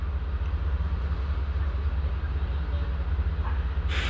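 A steady low rumble with no speech, unchanging throughout.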